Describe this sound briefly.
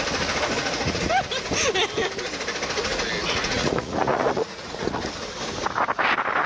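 Roller coaster train clacking rapidly and evenly on its track, with riders talking and shouting over it.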